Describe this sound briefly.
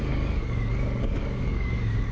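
Honda CRF1000L Africa Twin's parallel-twin engine running steadily, with a thin steady whine above it.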